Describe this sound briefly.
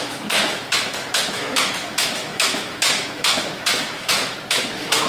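Jump rope skipping on a wooden gym floor.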